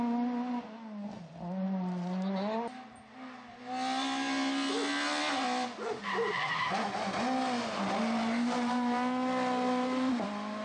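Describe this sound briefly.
Peugeot 106 S16 rally cars' tuned 1.6-litre 16-valve four-cylinder engines at full throttle, one car after another. The pitch climbs and drops repeatedly with gear changes and lifts off the throttle, and the level dips briefly between passes.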